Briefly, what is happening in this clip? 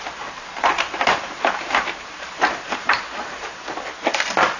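Hard plastic parts of an Infinuvo Hovo 710 robot vacuum clicking and knocking irregularly as its shell and bumper are handled and fitted back together.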